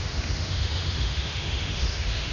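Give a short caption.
Forest ambience.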